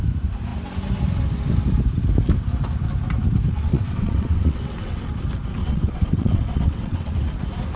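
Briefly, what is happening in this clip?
Road traffic on a city street: a low, uneven engine and tyre rumble.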